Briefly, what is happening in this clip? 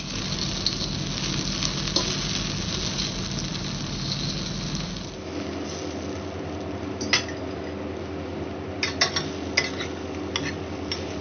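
Thai omelette of egg, shrimp-paste chili and cha-om shoots frying in oil in a metal wok over medium-low heat, with a steady sizzle. A metal spatula clicks and scrapes against the wok many times.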